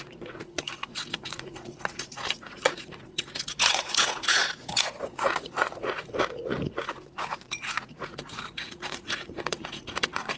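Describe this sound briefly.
Person eating crispy fish close to the microphone: crunching bites and chewing through crackly skin and fins, as a dense run of small irregular crackles.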